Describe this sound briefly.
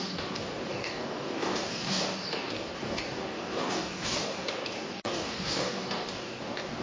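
1914 Richard Hornsby twin-cylinder gas engine running.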